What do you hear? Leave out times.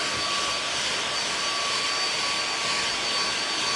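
Handheld hair dryer running steadily: a constant rush of blown air with a high, even motor whine.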